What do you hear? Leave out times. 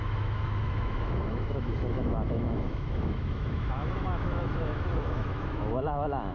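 Motorcycle engine running while riding, under a steady rush of wind and road noise; the engine note holds steady.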